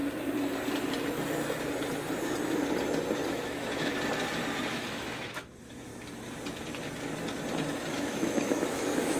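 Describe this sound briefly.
OO gauge model trains running along the track: a steady whirring electric motor with wheel clatter on the rails.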